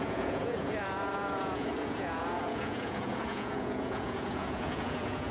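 Dirt-track modified race car engines running, with a public-address announcer's voice over them about half a second in and again shortly after; the sound cuts off suddenly near the end.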